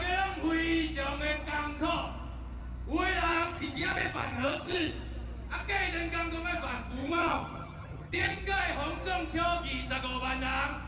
Protest rally, Shouting slogans, Binaural recordings, Sony PCM D50 + Soundman OKM II
中正區 (Zhongzheng), 台北市 (Taipei City), 中華民國, 15 October 2013, ~10:00